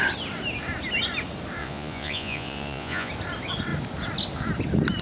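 Several birds chirping and calling in short, quick rising and falling whistles over a low steady rumble.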